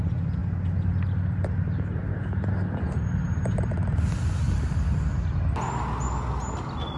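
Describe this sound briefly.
Low, steady rumble of a garbage truck's diesel engine.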